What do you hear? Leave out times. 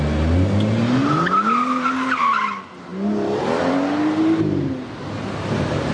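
BMW 640i's turbocharged straight-six revving hard under full acceleration.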